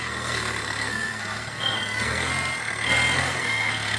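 Case 770EX backhoe loader's diesel engine running under load while its front loader bucket is raised to tip soil into a tipper truck. The engine gets louder about three seconds in.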